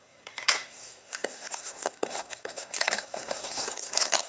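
Clear plastic shrink-wrap on a sealed trading-card box being torn open and pulled off, crinkling with many sharp crackles that start about half a second in.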